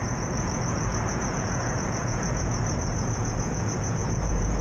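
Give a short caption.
Crickets chirping in a steady, high-pitched, rapidly pulsing trill over faint low background noise.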